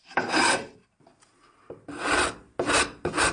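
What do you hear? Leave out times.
Hand rasp scraping along a wooden axe handle, shaping it. It starts in separate slow strokes with short gaps.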